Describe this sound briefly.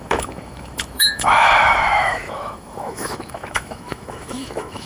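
Close-up eating sounds: chewing and slurping of beef and tripe hot pot, with many short sharp clicks.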